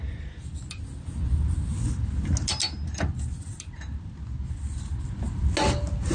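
Click-type torque wrench on a car's lug nut, giving a few sharp metallic clicks: a close pair about two and a half seconds in and two more near the end.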